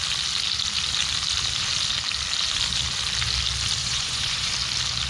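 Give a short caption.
Steak frying in a Lodge cast-iron skillet over a wood fire: a steady sizzle with the steak on its flipped side.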